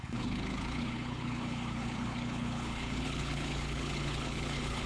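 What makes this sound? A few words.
chainsaw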